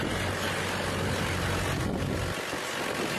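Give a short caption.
Mahindra 575 DI tractor's four-cylinder diesel engine running hard under the heavy load of a mud-filled trolley.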